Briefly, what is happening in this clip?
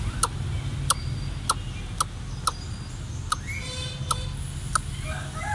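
A young greater coucal giving a few short calls.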